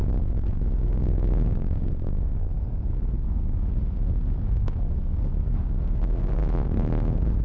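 Loud, steady low rumbling drone from an experimental sound-art soundtrack, with a single sharp click about five seconds in.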